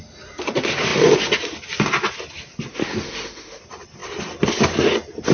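Hardcover books and torn cardboard packaging being handled: irregular rustling and scraping, with a few sharp taps as a book is set down or picked up.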